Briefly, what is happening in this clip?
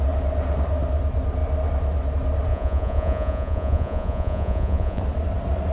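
BART rapid-transit train heard from inside the car while running at speed.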